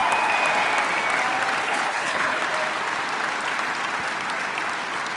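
Crowd applauding and cheering, with a few whistles near the start, the applause slowly fading.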